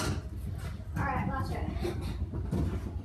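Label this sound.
scooter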